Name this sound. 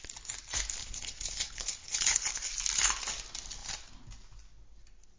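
card pack wrapper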